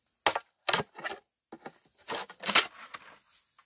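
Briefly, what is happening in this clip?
Series of sharp wooden knocks and chopping strikes, irregular and in clusters.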